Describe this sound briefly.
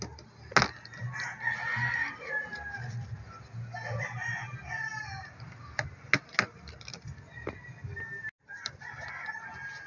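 Chickens clucking and a rooster crowing, with a few sharp clicks scattered through.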